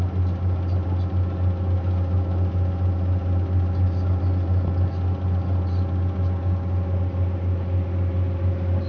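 A river cruise boat's engine running steadily while the boat is underway: a loud, even low drone with a steady hum above it.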